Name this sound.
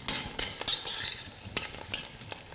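frying vegetables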